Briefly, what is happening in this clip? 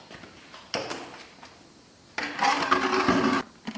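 Plastic washing-machine hoses being handled and moved about on a tiled floor.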